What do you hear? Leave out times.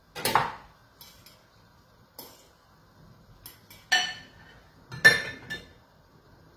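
Dishes and cutlery being handled: a ceramic plate and a bowl knocked and clinked with a metal utensil, about ten sharp, irregular clinks and knocks with short ringing.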